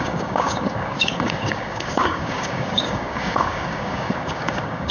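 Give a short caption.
Tennis rally on a hard court.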